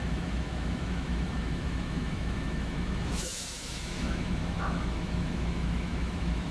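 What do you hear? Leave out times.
Long Island Rail Road electric train standing at the platform: a loud, steady drone with faint steady tones.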